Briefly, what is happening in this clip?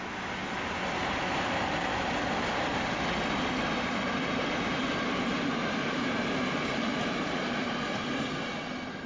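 A Deutsche Reichsbahn class 211 electric locomotive hauling passenger coaches approaches and passes close by.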